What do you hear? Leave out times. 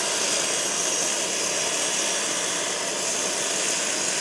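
Scale RC model helicopter running.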